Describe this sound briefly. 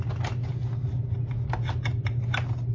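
Hands handling the plastic belt and tensioner area on the underside of a Hoover upright vacuum, making scattered light clicks and taps, over a steady low hum.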